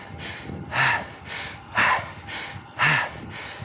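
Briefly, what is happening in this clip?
A cyclist's heavy, laboured breathing while pedalling.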